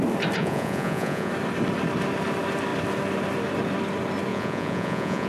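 A vehicle engine running steadily with an even hum, and a brief higher-pitched sound less than half a second in.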